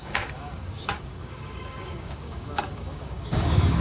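A metal scoop knocking against a large aluminium pot while biryani rice is turned over: a few sharp clinks, irregularly spaced. About three and a half seconds in, a louder low rumble sets in.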